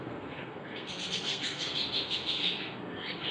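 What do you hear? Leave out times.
Birds chirping.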